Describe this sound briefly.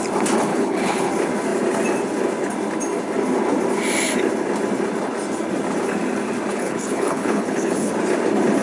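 Passenger train running along the track, heard from inside the carriage.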